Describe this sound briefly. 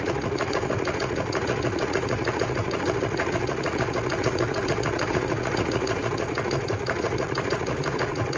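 Household sewing machine stitching a seam at a steady rapid pace.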